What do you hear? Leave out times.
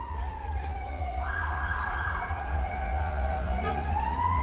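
Emergency-vehicle siren wailing.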